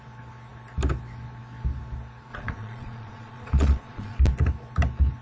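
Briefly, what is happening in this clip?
Keystrokes on a computer keyboard: scattered clicking in short runs.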